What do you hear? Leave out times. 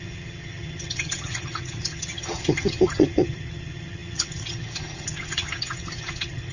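Kitchen tap running in a thin stream, splashing and pattering onto a cockatiel bathing beneath it on a plastic board. A steady low hum runs underneath.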